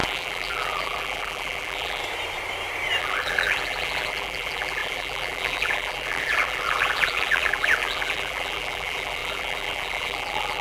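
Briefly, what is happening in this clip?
Forest ambience: several birds calling with short, varied chirps and a few quick trills, over a steady high-pitched hum.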